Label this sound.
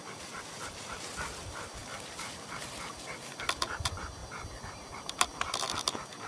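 dog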